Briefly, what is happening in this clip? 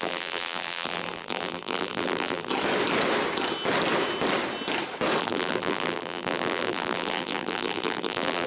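An Eclipse 260-shot firework cake firing without a break: many quick, overlapping bangs of launching and bursting shots with crackling between them.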